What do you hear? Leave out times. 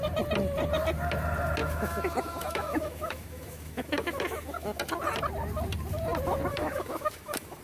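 Backyard hens clucking and murmuring continuously as they feed, with many sharp taps of beaks pecking feed from a plastic tray.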